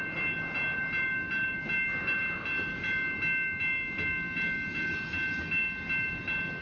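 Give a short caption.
Freight train of intermodal well cars rolling past at slow speed. The wheels rumble and clack in a steady rhythm, with a steady high-pitched ringing tone held over it throughout.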